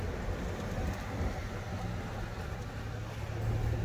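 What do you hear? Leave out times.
Car engine and tyre noise heard from inside a moving car: a steady low hum whose pitch drifts a little as the speed changes, over continuous road rumble.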